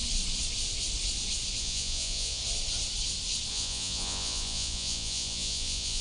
洪圳路, Pingzhen Dist., Taoyuan City - Cicadas
Cicadas, Factory sound, traffic sound, Binaural recordings, Sony PCM D100+ Soundman OKM II